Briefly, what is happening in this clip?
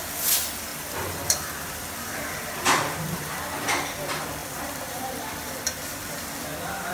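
Onion-tomato masala sizzling in a steel kadai as a perforated steel ladle stirs it, with sharp clinks of metal on metal now and then.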